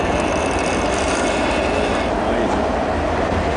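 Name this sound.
fishing reel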